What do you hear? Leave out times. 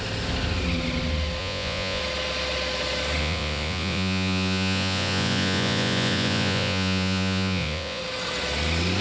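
Supercharged 454 big-block V8 of an off-road tow truck revving up and down under load as the truck crawls over rock.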